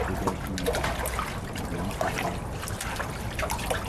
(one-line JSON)
{"title": "Overijse, Belgique - Dinghies", "date": "2016-09-04 16:55:00", "description": "In a strong wind, there's waves on the lake. We are in the yacht club, near small boats called dinghies. Two children wait to board.", "latitude": "50.73", "longitude": "4.52", "timezone": "Europe/Brussels"}